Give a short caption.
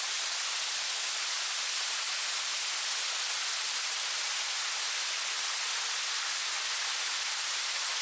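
Waterfall: a steady, loud rush of falling water, even throughout with no breaks.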